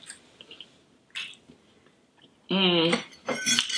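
Metal fork clicking and scraping against a small foil tin and plate while eating, in scattered sharp clinks that come more often near the end. A short vocal sound comes about three seconds in.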